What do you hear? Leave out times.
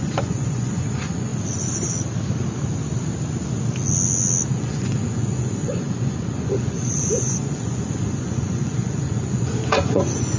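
Crickets chirping steadily, with a few sharp knocks of a large kitchen knife striking a wooden cutting board while a raw chicken is cut up.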